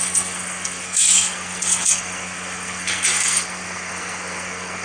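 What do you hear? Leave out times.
Metal hand tools and engine parts clinking against each other in several short bursts, on a diesel engine block stripped down with its cylinder head off.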